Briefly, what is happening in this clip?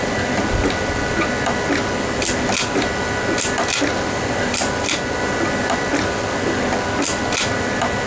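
MakerBot Thing-O-Matic 3D printer running: a steady high whine from its stepper motors, with sharp clicks at irregular intervals, often in pairs or short clusters.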